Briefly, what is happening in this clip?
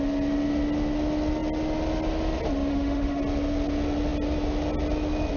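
Legends race car's Yamaha four-cylinder motorcycle engine running hard under racing load, heard from inside the cockpit. Its note holds near steady and jumps or dips sharply several times as the driver changes gear.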